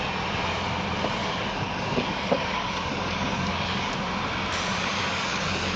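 A steady engine drone mixed with noise, with a couple of faint brief ticks about one and a half seconds in.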